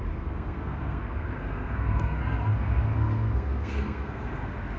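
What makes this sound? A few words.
outdoor rumble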